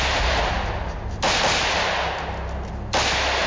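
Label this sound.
gunshot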